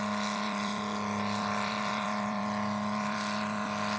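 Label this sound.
tractor engine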